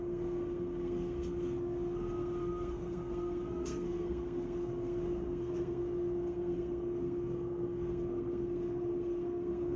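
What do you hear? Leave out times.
PESA ATR 220 diesel railcar running along the line, heard from its driver's cab: a steady drone with one strong unchanging whine over it and occasional faint clicks.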